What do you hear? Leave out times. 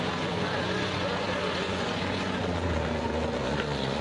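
Several dirt-track enduro stock cars running laps together: a steady blend of engine drones whose pitches shift as cars pass, with voices in the crowd.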